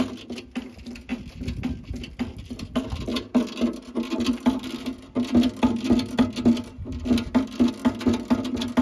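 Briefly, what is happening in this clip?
Water squirting and pattering as a garden-railway locomotive tender's hand pump is worked, now pumping freely after a lump of coal blocking it was cleared.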